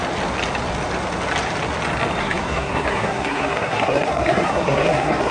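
Strong wind buffeting the microphone over a steady distant rumble, which grows a little louder in the second half.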